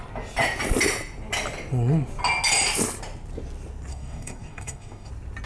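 Wooden chopsticks clinking and scraping against an iron pot while noodles are scooped out and eaten, with the sharpest clinks in the first three seconds and lighter taps after.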